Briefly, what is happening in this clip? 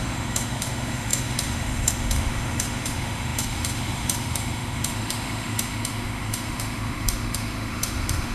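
Low rumble of heavy earthmoving machinery running, with a steady engine tone, under a fast, even high-pitched ticking that runs throughout.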